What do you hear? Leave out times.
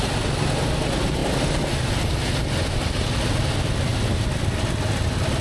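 Motor vehicle engines running in street traffic: a constant low engine hum with road noise over it.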